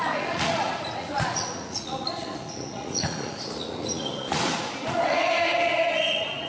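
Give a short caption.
Volleyball rally.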